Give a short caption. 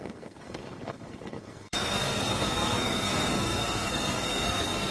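Military helicopters running on a flight line, a steady rotor and turbine rumble heard from outside.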